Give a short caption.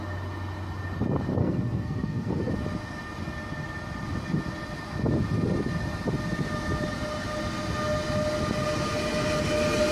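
Electric locomotive hauling a rake of passenger coaches as it comes in alongside the platform.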